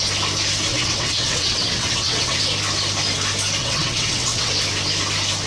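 Steady background hiss with a low, steady hum beneath it.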